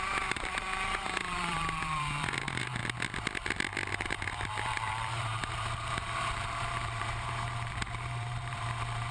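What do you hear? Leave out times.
Rotax Max 125 single-cylinder two-stroke kart engine heard onboard at speed.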